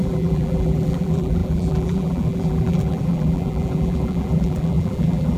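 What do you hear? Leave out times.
Airbus A321 jet engines heard from inside the cabin at taxi.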